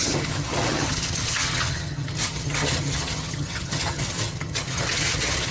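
Bubble wrap and plastic packaging crinkling and crackling as bubble-wrapped bundles are pulled out of a cardboard box, with many small irregular crackles and a steady low hum underneath.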